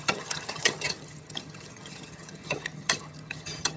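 Metal ladle stirring a steel pot of duck soup, clinking against the pot several times at irregular intervals over a low, steady hiss from the pot.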